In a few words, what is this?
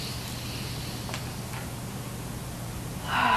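breathing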